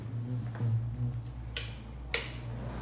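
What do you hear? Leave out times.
Footsteps and handling clicks in a small tiled room over a low steady hum.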